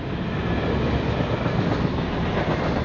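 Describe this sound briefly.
Freight cars of a long train rolling past close by: a steady rumble of steel wheels on rail with irregular clickety-clack over the joints.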